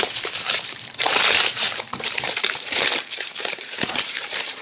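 Plastic wrapping crinkling and crackling in irregular bursts as a wrapped gift is handled and unwrapped by hand, louder about one and a half seconds in and again near the end.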